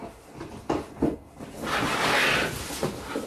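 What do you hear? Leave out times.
Cardboard air-fryer box being handled and pulled up off the appliance: a few light knocks.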